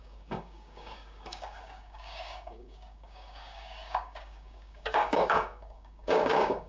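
Clicks, rubbing and clatter of plastic and metal parts on a Kirby G3 vacuum's nozzle being handled as its belt is wound on, with two louder clattering bursts about four and a half and six seconds in; the motor is not running.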